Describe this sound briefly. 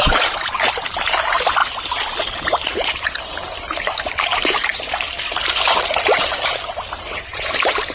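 Hands digging through thick pond mud and muddy water: irregular wet squelches, slaps and splashes.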